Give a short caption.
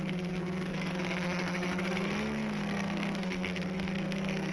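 Quadcopter electric motors and propellers whining steadily in flight.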